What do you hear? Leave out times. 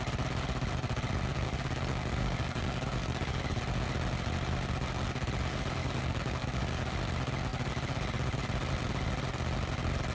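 Top Fuel nitromethane drag bike engine idling.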